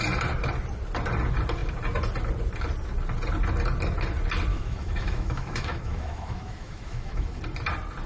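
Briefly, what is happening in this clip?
Rosy-faced lovebirds climbing and nibbling on a hanging toy of wooden beads: steady rubbing and scraping with scattered clicks.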